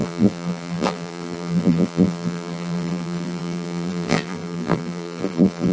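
A few sharp smacks of a thrown football slapping into the catcher's hands, the loudest about four seconds in, with soft thumps and rustle of handling between them.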